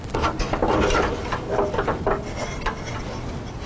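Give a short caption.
Metal cover plate being handled and fitted into the bottom of a metal computer case: scattered clicks, taps and scrapes of plate against frame.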